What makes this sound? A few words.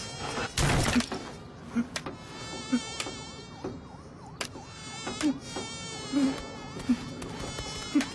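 fly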